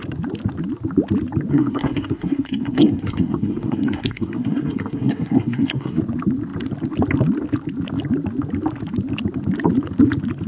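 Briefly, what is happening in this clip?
Continuous low bubbling and gurgling watery ambience, thick with small pops and clicks: a sound-design bed for a scene inside the cell.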